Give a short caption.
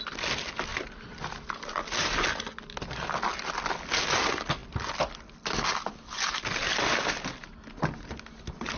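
Fishing tackle being packed away by hand: irregular rustling and crinkling of plastic bags and packaging.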